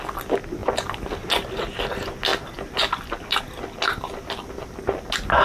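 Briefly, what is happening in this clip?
A person eating fried rice and chicken, with irregular crunching bites and chewing.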